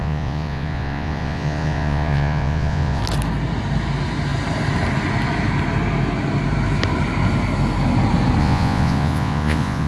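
Steady low rumble of outdoor background noise, swelling slightly near the end, with a few faint clicks.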